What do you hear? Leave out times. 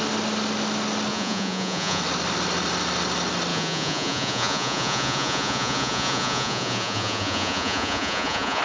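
John Deere 8640 tractor's six-cylinder turbo diesel engine, throttled up by hand at the injection pump.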